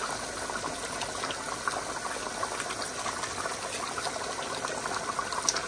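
Beef trotter curry bubbling and simmering in a wide pan, a steady bubbling with small pops, the dish finished and ready. It cuts off suddenly near the end.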